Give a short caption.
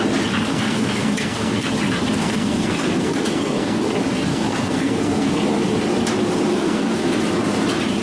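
Busy commercial Chinese kitchen: the wok range roars steadily and low, with many scattered clinks and clatters of metal ladles, woks and bowls.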